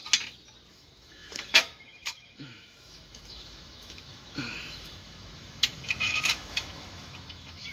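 Scattered metallic clinks and taps of a hand wrench and bolt against the motorcycle's engine and frame while the bolt is being fitted.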